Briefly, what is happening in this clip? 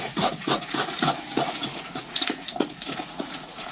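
Thick banana bread batter stirred by hand in a stainless steel mixing bowl.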